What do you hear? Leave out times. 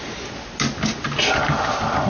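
Computer keyboard keys clicking as a few words are typed, separate keystrokes spread unevenly.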